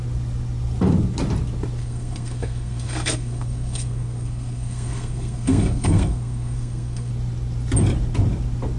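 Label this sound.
spare tyre carrier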